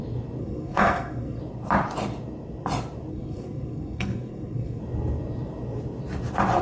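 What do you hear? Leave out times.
A kitchen knife cutting frozen cassava on a wooden cutting board: a few sharp knocks of the blade hitting the board, spread out and irregular.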